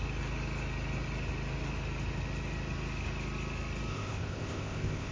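Hustler Surfer Pro 34 stand-on mower's engine running steadily.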